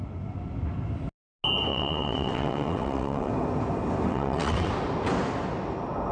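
CAF AS-2014 metro train: rumbling along the track as it runs into the station, then, after a brief break in the sound, standing at the platform with a steady noise from its running equipment. A short high beep comes about one and a half seconds in, and two sharp clicks near the middle.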